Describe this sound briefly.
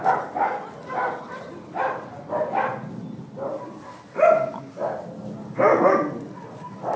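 Dachshunds yapping.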